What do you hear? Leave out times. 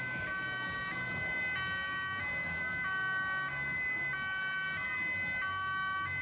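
Two-tone (hi-lo) sirens of several Dutch emergency vehicles sounding at once and overlapping out of step.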